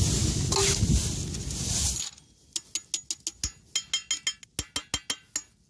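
Steady outdoor noise for about two and a half seconds, then a quick, irregular run of about twenty small metallic clinks: pieces of scrap lead being dropped into a tin can for melting.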